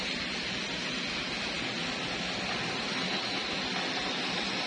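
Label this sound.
toy train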